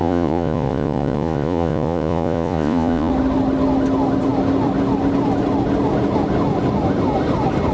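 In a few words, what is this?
police siren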